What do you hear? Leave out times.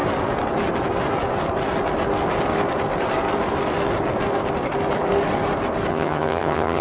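Steady road and tyre noise of a car driving at highway speed, with a constant hum underneath.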